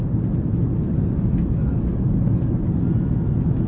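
Airliner cabin noise: the engines and rushing air heard from inside the plane as a steady low rumble.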